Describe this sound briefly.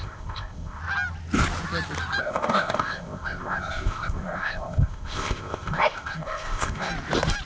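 Canada goose honks and clucks, many short calls in quick succession, coming in several loud bursts with sparser calling between.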